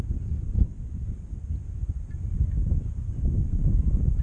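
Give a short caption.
Wind buffeting the camera's microphone: a loud low rumble that rises and falls with the gusts.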